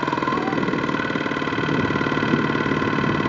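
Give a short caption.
Kubota RT155 single-cylinder diesel engine of a two-wheel tractor running steadily under load, pulsing rapidly, as the rice-laden tractor is stuck in deep mud.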